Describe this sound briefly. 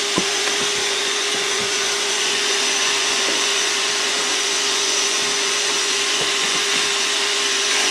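Ryobi 18V One+ cordless shop vac running steadily as it vacuums dry leaves off boat carpet. It makes a constant whine over a rush of air.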